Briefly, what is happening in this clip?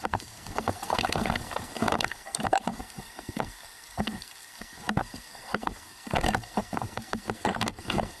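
Underwater sound picked up through a camera housing.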